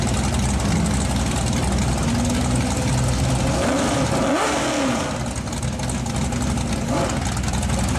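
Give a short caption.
Nissan 240SX engine idling.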